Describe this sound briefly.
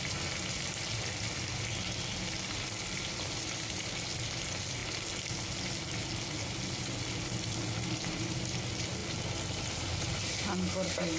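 Sliced onions sizzling steadily in hot oil in an aluminium pot.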